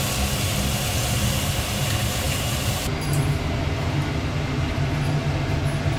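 A steady low mechanical rumble, with a high hiss that sets in just after the start and cuts off sharply about three seconds in.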